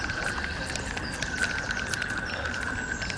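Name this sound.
birds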